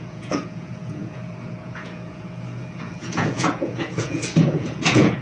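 Scattered clicks and knocks from a barber handling his tools during a haircut, sparse at first and bunching up toward the end, where they are loudest, over a steady hum.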